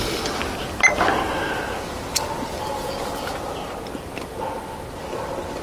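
A multimeter's rotary dial clicks over to the capacitance setting: one sharp click with a brief beep about half a second in. A fainter click follows a second or so later as the test leads are put on the run capacitor's terminals, over low background noise.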